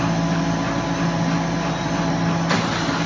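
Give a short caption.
IBM Ricoh 4100 continuous-forms laser printer running: a steady mechanical hum and whir.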